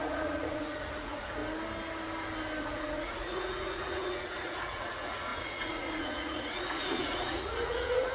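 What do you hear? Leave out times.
Cordless drill with a hex socket bit driving a screw that fastens a grounding cable's ring terminal to a solar panel frame.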